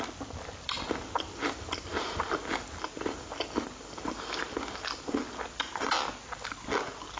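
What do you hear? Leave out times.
Close-miked eating of raw shrimp: continuous biting and chewing with many irregular crunches.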